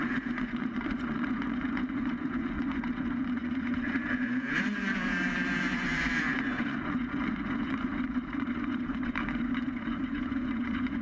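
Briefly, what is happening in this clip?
Onboard sound of a racing vehicle's engine running steadily at speed, heard from a camera mounted on the machine.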